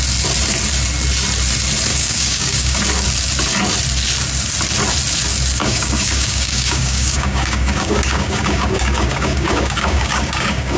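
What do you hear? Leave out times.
Fried rice sizzling in a nonstick frying pan as it is stirred with a spatula.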